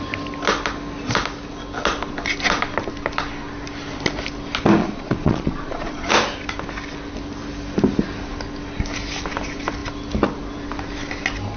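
Light clicks and knocks of a spoon and tableware on a plastic high-chair tray as a toddler eats, several in quick succession at first and a few more spread out later, over a steady low hum.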